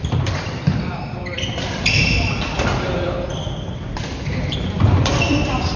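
Badminton play on a wooden sports-hall court: several sharp racket strikes on the shuttlecock and short high squeaks of sneakers on the floor, over a murmur of voices.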